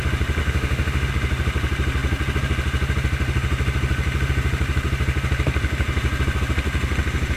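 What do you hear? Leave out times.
Single-cylinder four-stroke ATV engine idling steadily.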